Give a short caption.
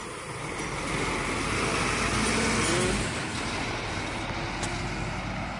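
Diesel intercity coach driving past at close range and pulling away.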